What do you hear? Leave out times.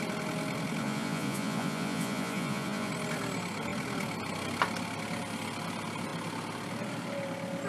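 Compact excavator's diesel engine running steadily.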